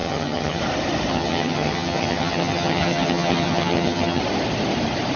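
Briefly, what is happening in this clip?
Steady rush of surf breaking on a sandy beach, mixed with wind noise.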